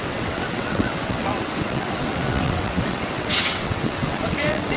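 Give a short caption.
Steady rushing noise of the Bhote Koshi river's whitewater and wind.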